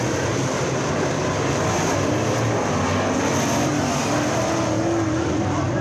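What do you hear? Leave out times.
Dirt late model race cars running laps around a dirt oval. Several engines blend into one loud, continuous noise that rises and falls in pitch as the cars pass.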